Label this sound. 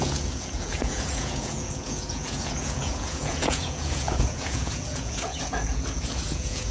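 dog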